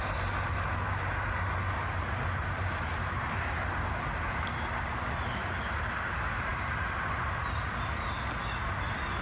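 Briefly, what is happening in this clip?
Crickets chirping in an even, pulsing rhythm over a steady low rumble.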